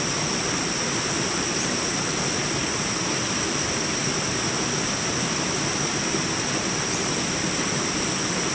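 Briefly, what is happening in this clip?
Small jungle rapids rushing steadily, with a continuous high-pitched insect drone over the water.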